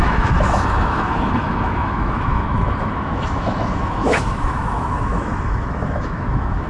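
A spinning rod being cast, a quick swish near the start, over steady wind on the microphone; a second brief rising swish about three and a half seconds in.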